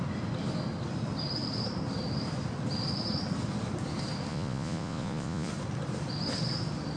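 A high-pitched insect buzz coming in about six short pulses of roughly half a second each, over a steady outdoor hiss.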